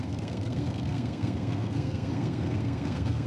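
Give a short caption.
Super Stock drag car engine launching off the line at full throttle and accelerating down the quarter mile, its pitch climbing and dropping back at each gear shift.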